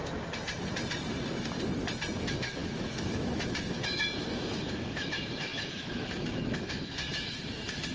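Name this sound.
passenger train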